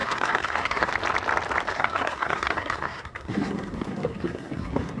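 Crowd of people applauding with many hands clapping, stopping about three seconds in.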